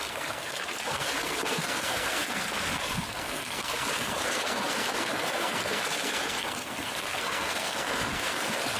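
Seawater washing over shoreline rocks and streaming off them, swelling and easing every few seconds.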